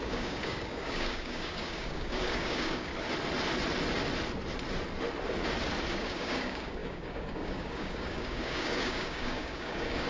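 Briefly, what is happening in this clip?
Rain storm: a steady rush of wind and rain that swells and eases in gusts, with wind rumbling on the phone's microphone.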